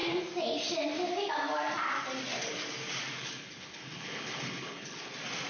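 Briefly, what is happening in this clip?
A young child's voice, speaking or vocalising indistinctly in short bursts during play.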